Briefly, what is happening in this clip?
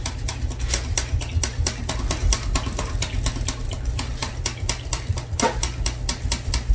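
Paintbrush being rinsed in a water cup.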